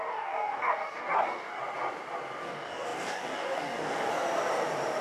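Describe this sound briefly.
JR East E233-7000 series electric commuter train running close past at speed.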